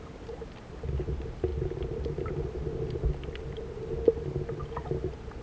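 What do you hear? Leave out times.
Muffled underwater sound picked up by a submerged camera.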